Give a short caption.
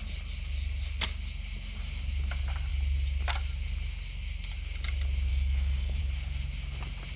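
Steady, high-pitched chorus of summer insects in the trees.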